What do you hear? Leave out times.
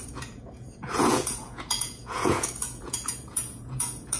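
Metal chopsticks clicking and scraping against a ceramic bowl as pasta is scooped from it to the mouth, with many short clinks and a few longer slurps.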